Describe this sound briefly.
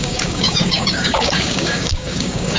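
Birds chirping in short repeated calls.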